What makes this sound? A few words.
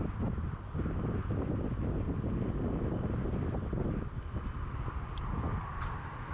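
wind noise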